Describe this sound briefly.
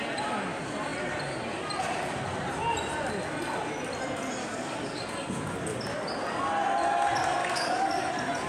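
Crowd of spectators chattering in a school gym.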